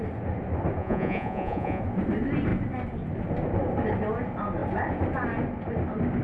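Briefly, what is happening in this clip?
Running noise of a JR East E231-500 series commuter train at speed, heard from inside the carriage: a steady rumble of wheels on rail with some clicking over rail joints.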